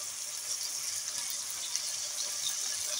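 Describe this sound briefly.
Boneless chicken pieces frying in a little oil in a karahi: a faint, steady high sizzle, with a few soft clicks.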